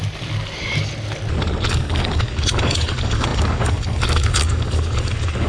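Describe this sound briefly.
Wind rushing over the microphone of a camera on a moving mountain bike, with the knobby tyres rolling over dirt and grass and the bike clicking and rattling over bumps.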